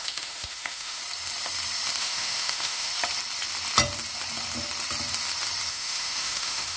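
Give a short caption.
Long red peppers frying in hot oil in a pan.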